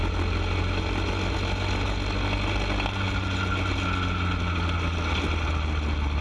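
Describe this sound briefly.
Junior champ go-kart's engine running at racing speed, heard from on board, its pitch rising and falling with the throttle through the turns, over a heavy low rumble.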